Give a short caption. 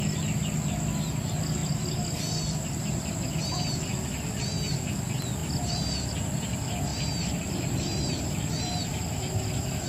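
Outdoor ambience: small birds chirping in quick repeated notes over a steady high insect drone and a low background rumble.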